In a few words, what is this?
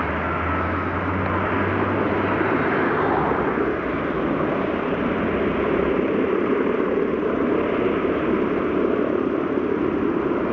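bus engine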